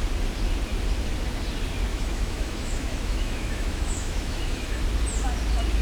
Köpenick, Berlin - at the river Wuhle
Berlin Köpenick, at the river Wuhle, ambience, passing-by freight train, nothing to hear from the river itself.
(Sony PCM D50, DPA4060)